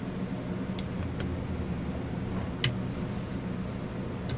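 Clicks from handling the opened Sharp EL-160 calculator: a few faint clicks, one sharp click near the middle, and a couple of key clicks near the end, over a steady low hum.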